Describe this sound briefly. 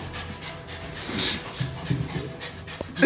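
Dogs growling and panting as they tug at a towel in play.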